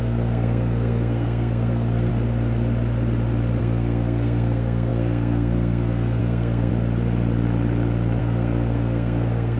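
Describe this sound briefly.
Aquarium pump humming steadily: a strong low buzz with a stack of fainter, higher steady tones above it.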